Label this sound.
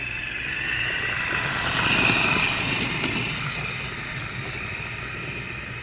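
toy train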